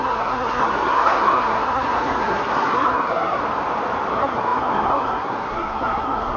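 Steady traffic noise, swelling slightly about a second in and easing toward the end.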